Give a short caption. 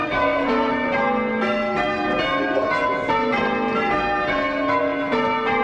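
Full-circle church bells rung in changes, a steady, evenly paced run of bell strokes heard from inside the ringing chamber, with the ringers pulling the bell ropes.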